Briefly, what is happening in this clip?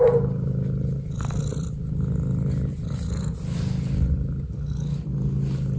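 Domestic tabby cat purring continuously, the low purr swelling and easing in a steady rhythm.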